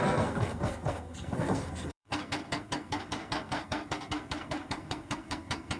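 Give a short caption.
Excavator-mounted hydraulic breaker hammering rock.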